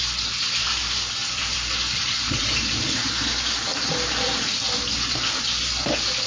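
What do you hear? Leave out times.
Steady kitchen hiss over a low, evenly pulsing hum.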